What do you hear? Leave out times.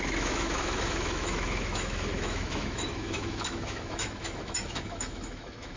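Tractor diesel engine idling with an even pulsing. After a sudden cut, the Massey Ferguson tractor's engine runs louder and its level rises and falls.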